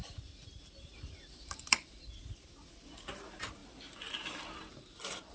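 A Mitutoyo vernier caliper clicking and scraping against a thin metal sheet cut from a can, as its jaw is set on the edge and dragged to scratch a 10 mm marking line. There are a few light clicks, one sharp one about two seconds in, and a soft scratching for about a second after the middle.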